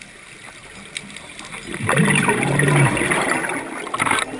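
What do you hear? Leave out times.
A scuba diver breathing through a regulator underwater.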